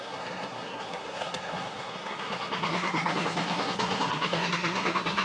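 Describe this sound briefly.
Narrow-gauge steam train running past, with a steady rapid clicking from the wheels.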